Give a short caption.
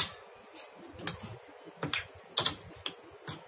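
Spoon clinking and tapping against a glass bowl while stirring fried onions into yogurt, in irregular light taps.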